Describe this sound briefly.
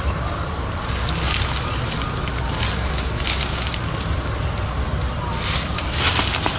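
Steady high-pitched insect chorus, with a few short, sharp clicks.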